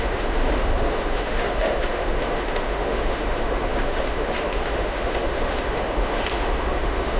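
Sheet of paper being folded and creased by hand, a few faint crackles over a steady low rumble and hiss of background noise.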